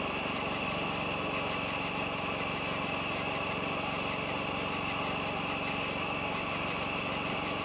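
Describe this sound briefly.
Night insects, crickets or katydids, chirring in a steady chorus over a steady low engine hum.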